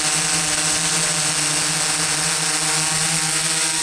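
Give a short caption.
Drone's electric motors and propellers running steadily in flight, a constant hum with a strong low tone and many overtones over a noisy whoosh.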